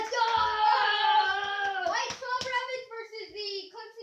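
A child's long, high-pitched yell held for about two seconds, its pitch wavering and sliding down, followed by shorter shouts. A few sharp slaps or knocks sound among them.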